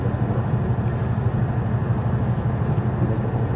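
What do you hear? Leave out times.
A steady low hum with an even background noise throughout, broken by a few faint sharp clicks.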